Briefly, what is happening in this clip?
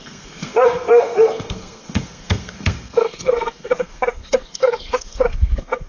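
Chickens clucking.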